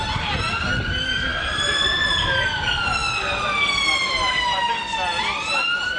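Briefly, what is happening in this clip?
An emergency vehicle's siren wailing, its pitch slowly rising and falling, over low street rumble.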